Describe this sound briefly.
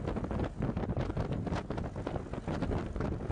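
Open WWII Jeep's four-cylinder engine running while driving, heard under heavy wind buffeting on the microphone.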